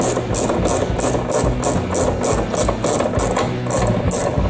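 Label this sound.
ratchet wrench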